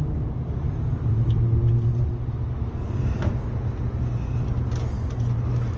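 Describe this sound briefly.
Steady low rumble.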